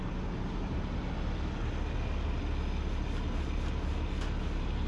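Peterbilt 389 semi truck's diesel engine idling steadily close by, its low rumble growing about a second in, with a few light clicks near the middle as a boot steps onto the metal cab step.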